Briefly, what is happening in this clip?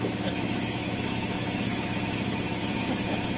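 Steady low machine drone with several constant tones, unchanging throughout, like a running engine.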